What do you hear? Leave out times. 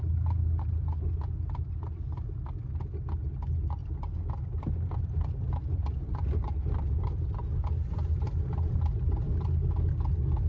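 A horse's hooves clip-clopping on asphalt at a trot in a quick, even rhythm while it pulls a buggy, over the steady low rumble of the buggy rolling along the road.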